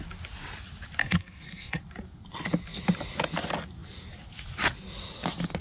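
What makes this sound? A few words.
pressure washer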